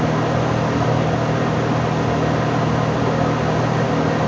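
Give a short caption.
Steady low hum with faint hiss, the background noise of a recording room, with no distinct events.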